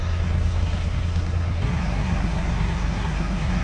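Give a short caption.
Backhoe engine idling steadily.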